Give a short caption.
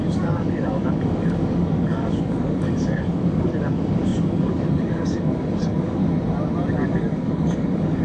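Steady cabin roar of a jet airliner climbing after takeoff: engine and airflow noise heard from inside the cabin, with faint passenger voices over it.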